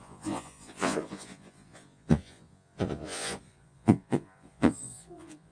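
Handling noise from a camera being picked up and moved by hand: a scatter of sharp knocks and clicks with rubbing and rustling on the microphone.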